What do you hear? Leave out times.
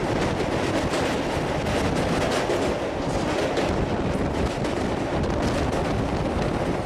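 Passenger train coaches running at speed, a steady rumble of wheels on the rails mixed with heavy wind buffeting the microphone at the open coach door.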